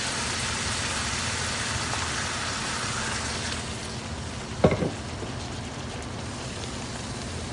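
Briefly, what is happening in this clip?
Food sizzling in a hot pan.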